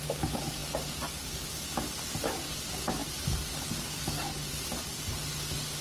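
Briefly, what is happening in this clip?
Chopped onion, tomato and almonds sizzling in a frying pan as a wooden spatula stirs them, with scattered taps of the spatula against the pan.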